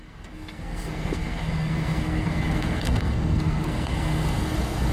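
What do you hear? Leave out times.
Pickup truck engine and road rumble heard from inside the cab as it drives slowly.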